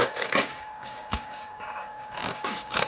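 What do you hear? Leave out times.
Scissors snipping cardstock, with paper rustled and handled in a series of short clicks and rustles; a faint steady tone sounds underneath.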